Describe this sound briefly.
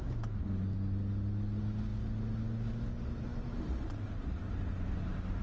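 Mitsubishi Lancer Evolution III's turbocharged 4G63 inline-four accelerating through the gears.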